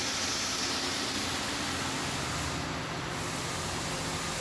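CNC vertical turning lathe running with a steady mechanical hum and a few held tones, the low hum growing a little fuller over the first two seconds.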